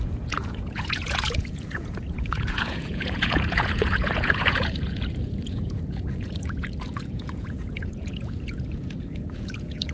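Water splashing and sloshing close to the microphone at water level, loudest from about one to five seconds in, over a steady low rumble of wind and chop, with scattered small clicks and taps of handling.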